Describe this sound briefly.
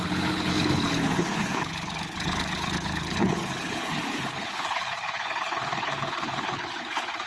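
Sonalika DI 60 tractor's diesel engine running hard under load as the tractor churns through flooded paddy mud and struggles up onto the embankment. A couple of times the engine pitch rises and falls.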